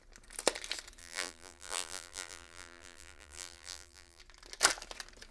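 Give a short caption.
Foil wrapper of a trading card pack crinkling and tearing as it is worked open by hand, with a few sharp, louder crackles.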